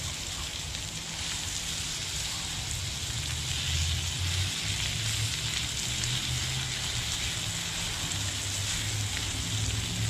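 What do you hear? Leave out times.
Lamb pieces and browning butter sizzling in a frying pan over a campfire.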